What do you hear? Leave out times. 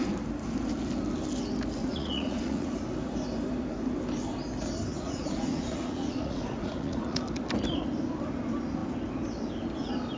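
Hands rustling and pressing coconut coir and crumbly potting soil into a pot around a planted branch, with scattered small crackles.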